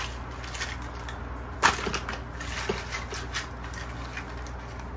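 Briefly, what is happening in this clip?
Dried chiles de árbol being dropped and handled into a blender jar: scattered light clicks, taps and rustles.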